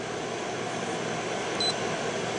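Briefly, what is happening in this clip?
Tiger JAY-A rice cooker's control panel giving four short, high beeps as its Hour/Min button is pressed to set the cooking timer, over a steady hiss.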